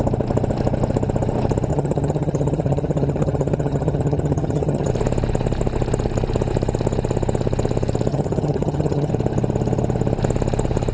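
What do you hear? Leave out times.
Paramotor engine and propeller running loud and steady close to the pilot.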